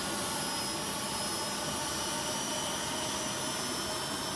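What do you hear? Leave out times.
Pratt & Whitney PW4060 turbofan engine running steadily on the ground in an engine run after an engine change. It is a steady rush of jet noise with faint whining tones that drift slowly up and down in pitch.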